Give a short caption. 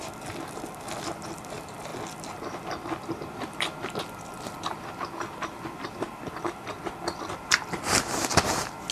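Close-miked chewing of a mouthful of food, with many short wet clicks and smacks of the mouth.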